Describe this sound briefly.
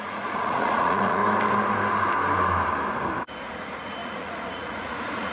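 Modified cars pulling away one after another, each engine note rising as it accelerates and revs through the gears, with tyre and road noise as they pass.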